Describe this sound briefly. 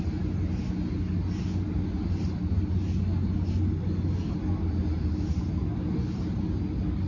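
Steady low mechanical hum, like an idling engine or a running machine.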